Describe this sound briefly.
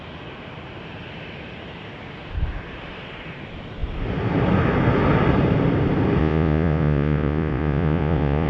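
Jet airliner's engines on the runway.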